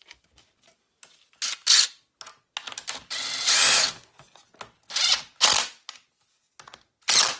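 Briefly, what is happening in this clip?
Nuts being run down and tightened on the carriage bolts of a wooden drafting table's leg brackets.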